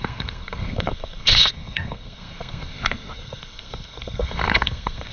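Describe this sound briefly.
Close handling noise from a spinning rod and reel being worked right against the camera: scattered clicks and knocks.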